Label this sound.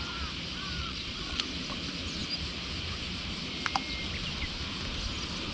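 engine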